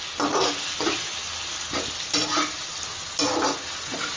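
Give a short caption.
Chopped onions sizzling in hot oil and butter in a pan, with a spatula stirring them and knocking against the pan about a dozen times.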